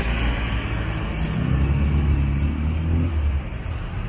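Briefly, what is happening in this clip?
Street traffic: motor vehicles running and passing on the road.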